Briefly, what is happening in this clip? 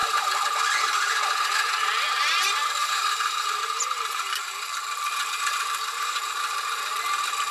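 ASUS laptop case parts being handled during reassembly: light rattling and handling noise over a steady background hum.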